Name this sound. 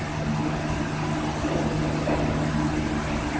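machine hum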